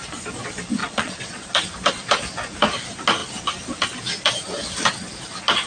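Chalk tapping on a blackboard while words are written: about a dozen faint, irregular clicks.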